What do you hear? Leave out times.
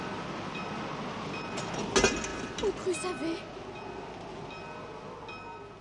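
A heavy stone tomb slab being levered open with a wooden cross: a long, continuous grinding and scraping of stone.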